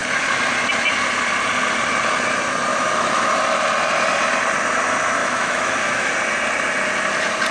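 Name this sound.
vehicle engine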